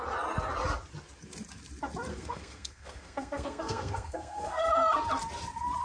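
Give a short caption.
Chickens (hens) clucking and calling off and on, in four or five separate spells.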